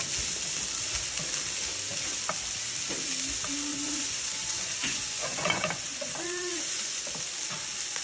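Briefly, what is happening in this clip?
Chopped garlic, chili, scallion and cilantro sizzling in olive oil in nonstick frying pans, stirred and scraped with a wooden spatula.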